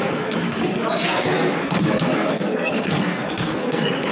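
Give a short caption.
Basketballs bouncing on a hardwood gym floor.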